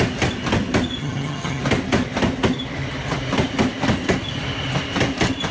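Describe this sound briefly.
South West Trains Class 450 Desiro electric multiple unit passing close by, its wheels clicking over the rail joints in regular pairs, over a low hum and a steady high whine.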